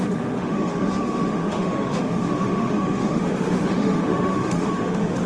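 Steady cabin noise of an Airbus A380 in flight: an even rush of air and engine noise with a faint steady whine running through it, and light crinkles of snack packets being handled.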